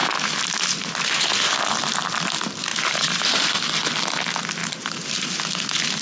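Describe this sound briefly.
Footsteps crunching through dry pine needles, grass and leaf litter: an irregular run of crackles and rustles.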